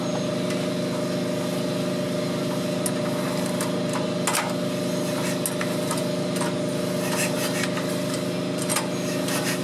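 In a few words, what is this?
engine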